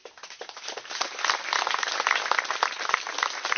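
Audience applauding, starting about half a second in and swelling into steady clapping.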